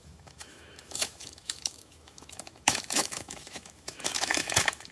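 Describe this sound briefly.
Black foil-style wrapper of a Panini Mosaic football bonus pack crinkling in gloved hands and being torn open.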